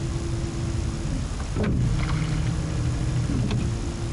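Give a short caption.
Electric trolling motor humming steadily on a small jon boat.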